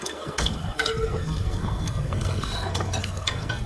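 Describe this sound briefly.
Hands mixing and picking up rice and fish curry from steel plates: soft wet stirring with scattered light clicks against the metal, over a steady low hum.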